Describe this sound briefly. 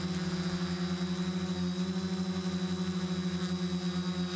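Q450 quadcopter's electric motors and propellers humming steadily while it hovers, heard close up from the camera mounted on the frame. There is a fast, wavering throb as the rotors beat against each other, with a thin high whine above.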